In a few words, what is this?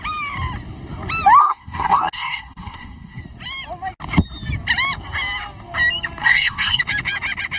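gull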